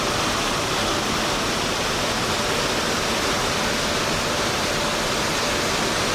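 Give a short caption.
Mountain stream water rushing over small waterfalls and cascades among granite boulders, a loud steady roar of white water.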